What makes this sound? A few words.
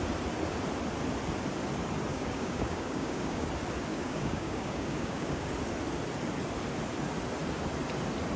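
ocean waves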